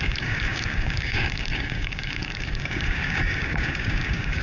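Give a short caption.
Skis hissing steadily through deep powder snow.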